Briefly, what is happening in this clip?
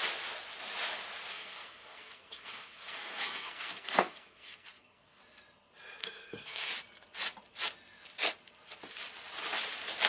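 Cardboard box being opened by hand: scattered sharp crackles and tearing as tape and flaps are pulled back.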